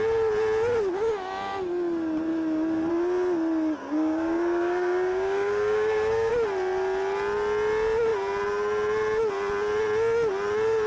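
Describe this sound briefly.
Crosskart engine at racing revs, heard right beside its exhaust silencer. The engine note climbs and falls over and over as the kart accelerates and lifts off.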